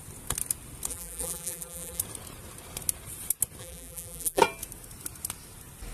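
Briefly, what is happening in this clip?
Wood fire of thin sticks crackling and popping irregularly as it catches and burns.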